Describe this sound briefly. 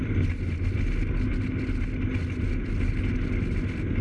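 Piaggio X9 Evo scooter's engine running steadily while riding at road speed, heard from an onboard camera, with a constant low rumble of wind and road noise and frequent short flutters of wind on the microphone.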